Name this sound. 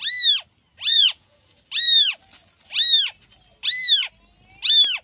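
kitten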